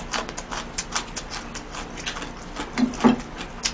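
Close-miked chewing with a full mouth: irregular wet smacking clicks several times a second, and a brief muffled hum through the food about three seconds in.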